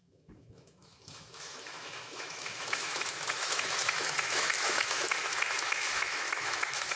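Congregation applauding: scattered at first, swelling steadily over several seconds into full applause, with a few sharp claps close by standing out at about three a second.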